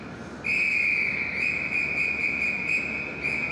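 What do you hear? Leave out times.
A whistle blown by a stage clown, held in long, steady, high notes with short breaks between them, the pitch stepping slightly up and down.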